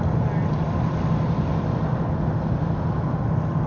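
Steady low rumble with a faint steady whine above it, unchanging throughout.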